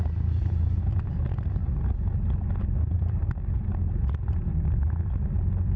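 Yamaha Warrior 350 ATV's single-cylinder engine running steadily at low revs while the quad rides a rough track, with scattered knocks and rattles.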